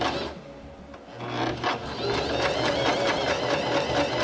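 Singer MX60 electric sewing machine stitching through fabric: a short run at the start, then after a brief pause a steady, rapid, even clatter of the needle from about two seconds in.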